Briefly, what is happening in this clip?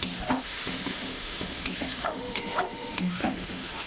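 A metal spatula stirs and scrapes a thick masala paste around a metal kadai, with irregular scrapes and knocks against the pan. Beneath it the oil sizzles steadily as the spice paste is fried down (koshano) until the oil separates.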